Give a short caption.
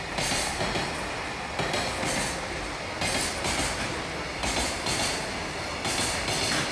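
Container wagons of a long freight train passing at speed, their wheels beating a steady, repeating clickety-clack over the rail joints.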